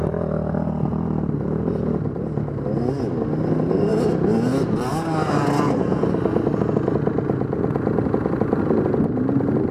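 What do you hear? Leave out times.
Dirt bike engines running at idle close by, a steady buzzing drone.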